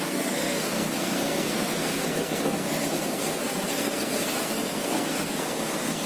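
Steady, even engine-like running noise with no clear changes.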